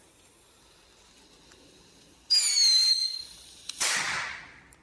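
Small firework rocket going off on the ground after failing to take off: about two and a half seconds in a loud high whistle that falls slightly in pitch for about a second, then a sharp bang about four seconds in.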